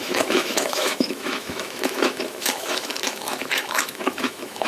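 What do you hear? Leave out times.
Crunching bites and chewing of chocolate-coated palmier carré, a flaky puff pastry, dipped in whipped cream. A steady patter of small crunches is broken by a few louder bites.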